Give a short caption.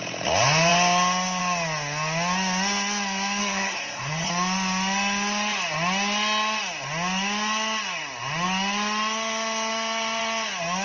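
Chainsaw cutting through fallen tree limbs.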